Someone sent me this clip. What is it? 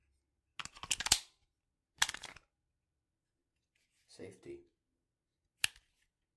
Taurus G2c Uncut Foley
Full uncut foley of my 9mm Taurus G2c. Multi-Purpose. Recorded indoors using a Blue-Yeti microphone. Cleaned in Audacity.
holster, 9mm, zip, reload, weapon, game, military, gun, pick-up, unzip, Taurus, click, slide, velcro, glock, shooter, war, equipment, belt, handgun, fabric, inspect, backpack, foley, inventory, pistol, police, firearm